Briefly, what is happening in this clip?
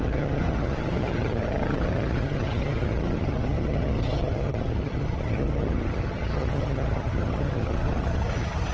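Police Airbus Helicopters EC135 P2 in a low hover, its twin Pratt & Whitney PW206B2 turboshafts and rotors running steadily with a fast low rotor thump.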